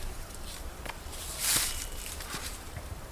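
Outdoor ambience over a steady low rumble, with a brief rustling swish about one and a half seconds in as a disc golf player throws a forehand drive off the tee.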